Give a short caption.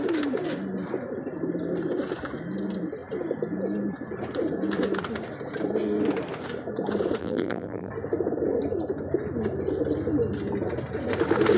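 A loft full of domestic pigeons cooing continuously, many low coos overlapping and repeating, with a few brief sharp noises over the cooing.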